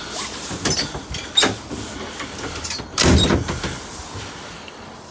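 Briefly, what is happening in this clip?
Curved plastic doors of a caravan shower cubicle being handled and shut: a few light knocks and rattles.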